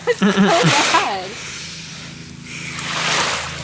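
A person's voice in the first second or so, then a soft rush of water splashing at the shoreline, swelling about three seconds in and fading again.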